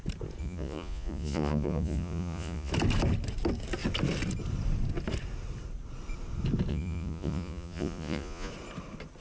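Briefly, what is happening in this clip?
Irregular rustling and knocking of hands, line and gear against a plastic fishing kayak as a caught fish is unhooked and stowed, in uneven bursts.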